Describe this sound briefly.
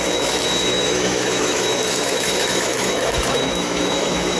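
Dyson V8 cordless stick vacuum running steadily with a high, even motor whine as its cleaner head is pushed over a rug, sucking up scattered crunchy debris. Occasional clicks from pieces being pulled up the wand.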